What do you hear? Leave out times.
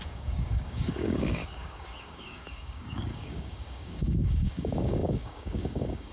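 A side-by-side UTV driving.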